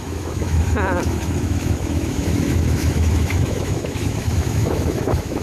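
Steady low rumble of a pet trolley's wheels rolling over wet asphalt, mixed with wind buffeting the microphone. A brief pitched vocal sound comes about a second in.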